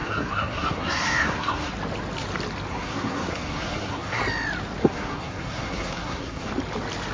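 Large water birds calling: a quick run of short yelping notes at the start, then two loud, drawn-out calls, one a little under one and a half seconds in and one about four and a half seconds in.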